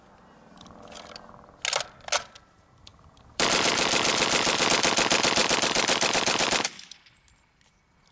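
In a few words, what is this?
machine gun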